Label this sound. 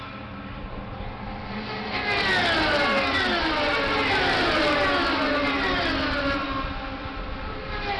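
race car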